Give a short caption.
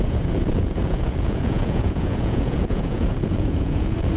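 Wind rushing over the microphone at highway speed on a Kawasaki Ninja 1000 sport bike, with its inline-four engine running steadily underneath.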